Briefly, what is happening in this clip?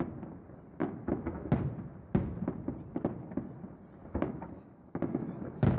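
Aerial fireworks display: shells bursting in a quick, irregular string of sharp bangs and crackles, with rumbling echo between them.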